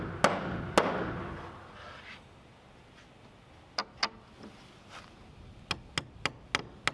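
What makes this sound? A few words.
hammer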